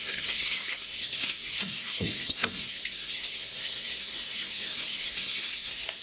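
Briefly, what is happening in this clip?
Shower water running in a steady, even hiss.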